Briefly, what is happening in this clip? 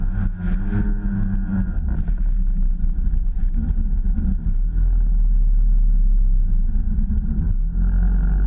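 Stand-up jet ski's engine running at speed.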